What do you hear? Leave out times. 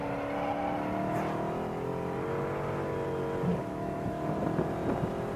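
Dodge Charger Hellcat's supercharged 6.2-litre V8 at full throttle, heard from inside the cabin, its engine note rising steadily as the car gains speed.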